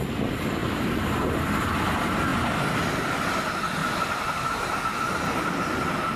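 Class 360 Siemens Desiro electric multiple unit passing close by without stopping: wheels running over the rails with a steady rumble, and a steady high whine from about one and a half seconds in.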